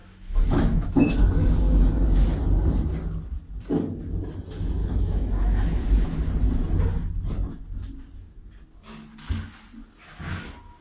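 W&W passenger elevator car in motion: a loud low rumble sets in about half a second in, with a short high beep, and runs for about seven seconds before easing off. Near the end a few sharp clicks come as the car stops and its sliding doors begin to open.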